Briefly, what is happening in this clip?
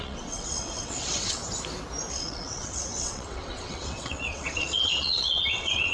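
Outdoor birdsong: several birds chirping and calling.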